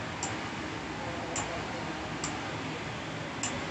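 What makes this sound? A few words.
computer mouse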